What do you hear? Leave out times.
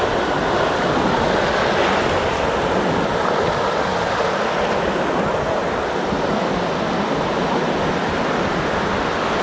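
Small waves washing and breaking in the shallow surf, a steady rushing wash.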